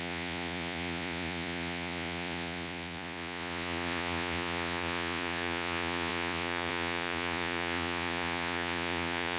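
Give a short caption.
Steady rush of water from a waterfall and rocky rapids.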